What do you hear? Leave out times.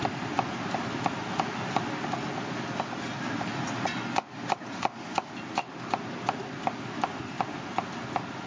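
Cleaver chopping squash into strips on a wooden cutting board.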